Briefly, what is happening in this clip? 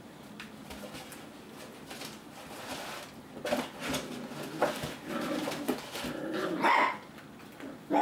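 Eight-week-old puppies at play.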